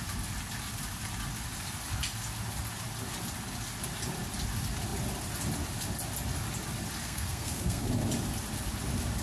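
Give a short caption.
Steady rain falling.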